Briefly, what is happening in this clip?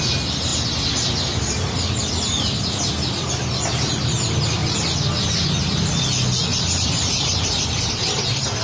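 Many caged birds chirping and chattering at once, a dense run of quick high calls, over a low steady hum.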